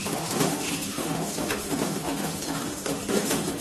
In an underground mine, in the middle of a tunnel, water is falling on a rotten sheet metal.
Hussigny-Godbrange, France